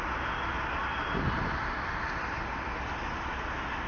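A vehicle engine running steadily, a low rumble under a constant wash of noise, with a brief louder low swell about one and a half seconds in.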